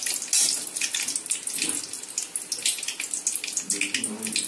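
Bay leaves sizzling in hot oil in a metal kadai: a steady crackle of many small pops, with one louder burst less than half a second in, the sound of a bay-leaf tempering (phoron) frying.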